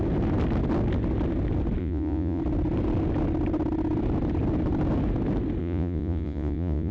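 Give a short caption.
Honda NC700's parallel-twin engine running at a steady pitch as the motorcycle rides a gravel track.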